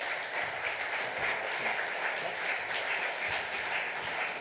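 Audience applause, starting suddenly and holding steady.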